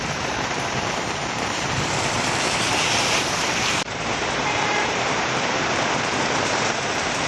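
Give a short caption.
Heavy rain pouring steadily, a dense even hiss, with the low rumble of vehicles driving along the wet road.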